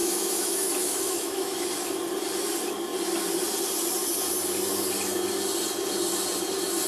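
A wet grinding machine runs with a steady motor hum while a diamond plate is held against its turning wet Japanese waterstone wheel, giving a steady hissing, watery scrape. The stone is being dressed to clear embedded dirt from its surface.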